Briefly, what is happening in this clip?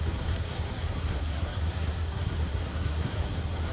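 Outdoor ambience dominated by a steady low rumble, like a vehicle running close by, with scattered voices.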